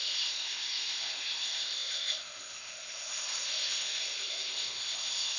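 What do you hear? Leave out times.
A power saw cutting.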